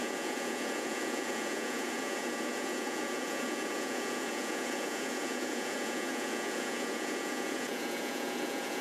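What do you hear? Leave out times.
Lathe-mounted power tool motor running steadily through a slow cutting pass on a wooden disc, a continuous whirring noise with steady tones.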